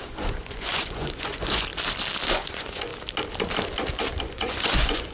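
Plastic wrapping crinkling and rustling as it is handled, in irregular crackles, with a louder rustle about five seconds in.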